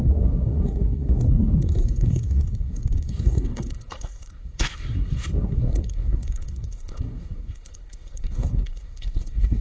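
Spinning reel being cranked in uneven bursts as a hooked fish is reeled up through an ice-fishing hole, over a low rumble, with a sharp click about four and a half seconds in.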